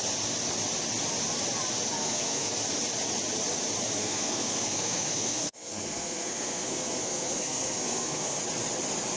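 Steady rush of flowing water, even and unbroken except for a sudden brief cut about five and a half seconds in.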